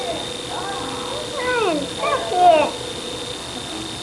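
Short wordless high-pitched vocal sounds from a young child, a few quick rising and falling glides between about one and three seconds in.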